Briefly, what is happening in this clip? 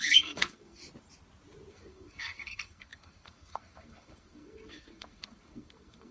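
Aviary birds, a cockatiel among them, chirping in quick runs, with a few sharp rising whistles and low cooing calls throughout.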